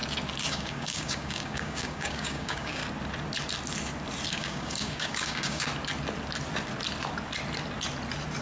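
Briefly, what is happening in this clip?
Close-miked chewing and biting of grilled chicken intestine (isaw): many small wet clicks and smacks, scattered irregularly, over a steady low hum.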